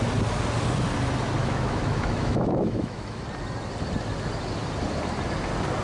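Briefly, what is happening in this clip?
Slow-moving road traffic passing close by, a line of cars, SUVs and pickups with their engines running and tyres rolling, and wind buffeting the microphone.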